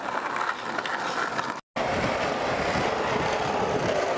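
Skateboard wheels rolling over concrete, a steady rolling noise. It cuts out abruptly just under two seconds in and comes back louder.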